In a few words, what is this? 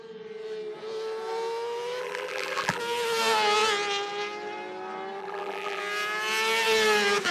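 motorcycle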